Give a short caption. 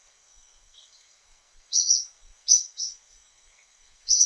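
A bird calling over and over.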